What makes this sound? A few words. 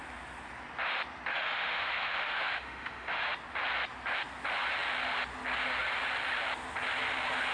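radio scanner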